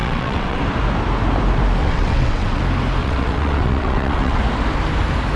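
Wrightbus StreetDeck double-decker bus on the move: its Daimler OM936 7.7-litre six-cylinder diesel runs steadily under a haze of road and tyre noise.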